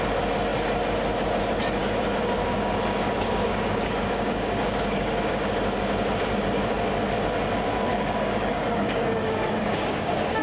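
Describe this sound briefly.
EMD SD50 diesel locomotive under way, its 16-cylinder two-stroke engine running steadily over rail clatter.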